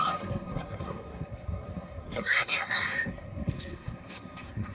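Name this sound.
child voice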